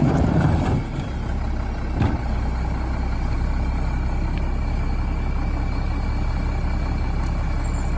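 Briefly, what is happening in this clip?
Mack MR McNeilus rear-loader garbage truck's diesel engine running steadily.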